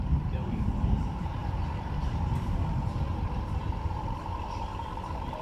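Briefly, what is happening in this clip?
Low rumble of a running motor vehicle, with a steady high whine throughout.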